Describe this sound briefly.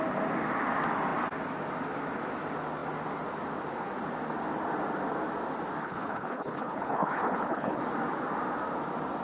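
Crickets chirping in a fast, continuous high trill, over a steady distant rumble.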